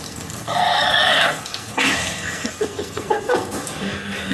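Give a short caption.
Water from a handheld shower head spraying steadily onto a parrot and its cage in a bathtub. Over the water come short pitched sounds.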